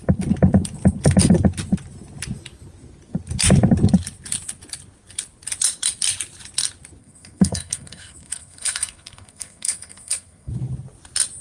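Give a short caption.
Schlage 707 doorknob lockset being handled and worked: a run of sharp metallic clicks and rattles from its brass parts, with a few dull knocks against the mat.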